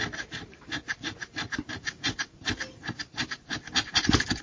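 A coin scraping the coating off a scratch-off lottery ticket in quick repeated strokes, about four a second, coming faster and a little louder near the end.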